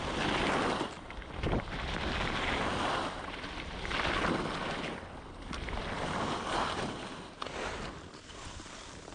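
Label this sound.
skis on snow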